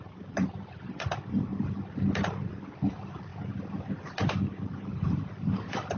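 Irregular sharp clicks of a computer mouse and keyboard picked up by a desk microphone, several coming in quick pairs, over a steady low hum.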